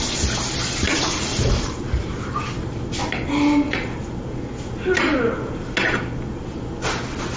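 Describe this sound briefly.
Kitchen knife chopping strawberries on a wooden end-grain cutting board: about eight sharp taps of the blade on the wood at irregular intervals.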